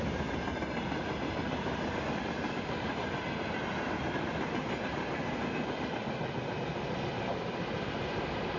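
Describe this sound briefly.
Freight train of open gondola wagons and flatcars rolling past at speed, wheels clattering steadily over the rails.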